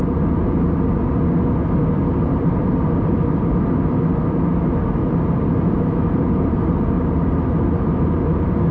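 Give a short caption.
Steady cabin noise inside an Airbus A320-232 airliner: its IAE V2500 jet engines and the rushing air, with a few fixed humming tones over an even rush, unchanging throughout.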